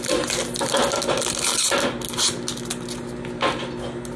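Foil wrapper of a Pokémon card booster pack crinkling and tearing as it is opened. A quick run of sharp crackles thins out a little past halfway.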